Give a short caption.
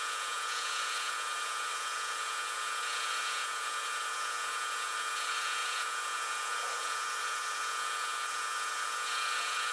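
Atlas metal lathe running under power during a thread-cutting pass at 16 threads per inch, its gear train and lead screw giving a steady whir made of several constant tones.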